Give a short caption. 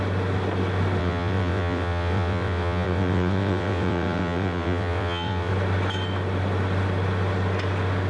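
Borewell drilling rig's machinery running with a steady heavy drone.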